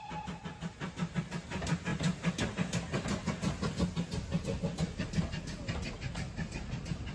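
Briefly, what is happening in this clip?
Ex-GWR 57xx 0-6-0 pannier tank steam locomotive chuffing towards and past, its exhaust beats growing louder as it nears.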